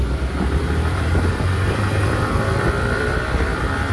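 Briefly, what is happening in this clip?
Motorcycle engine running under way, heard from the rider's seat, with wind rushing over the microphone.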